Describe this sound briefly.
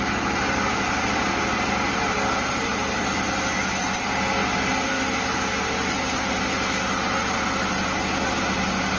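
Large band sawmill running steadily, its blade sawing through a big burl log, a constant machine drone with no break.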